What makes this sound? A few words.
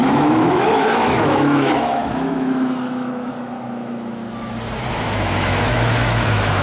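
car engine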